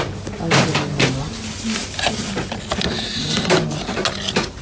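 Scattered light clicks and knocks of plastic lip-balm blister packs being handled on metal peg hooks, over a steady low hum of shop background.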